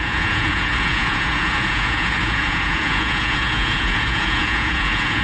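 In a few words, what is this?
motorcycle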